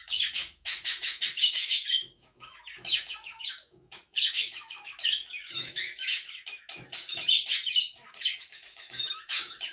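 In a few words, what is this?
budgie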